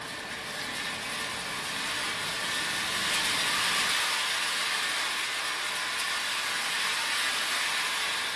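Sunflower seed roasting and air-cooling machine running, with roasted seeds pouring off the roaster belt onto its stainless steel chute and cooling conveyor: a steady, dense rattling hiss.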